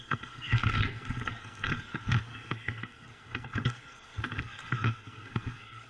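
Irregular sharp knocks and clatter of box lacrosse play on a hard indoor rink floor: sticks, gear and feet, heard close through a goalie's helmet-mounted camera, with the loudest knocks about a half, one and a half, two and four and a half seconds in.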